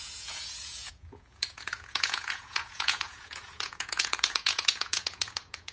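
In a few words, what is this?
spray can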